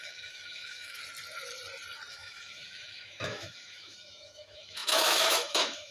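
Wet soya chunks being squeezed out by hand over a steel bowl and dropped into a pressure cooker: a faint hiss, a short knock about three and a half seconds in, and a loud splashing hiss about a second long near the end.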